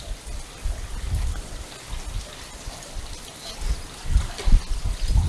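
Shallow muddy water splashing and dripping as a trapped golden jackal paddles and shifts about in it, with stronger splashes near the end.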